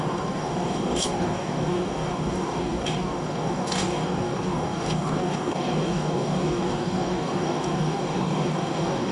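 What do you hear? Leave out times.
A steady low mechanical hum runs underneath, with a few soft clicks and squishes from a knife and hands working a raw amberjack on a cloth-covered board.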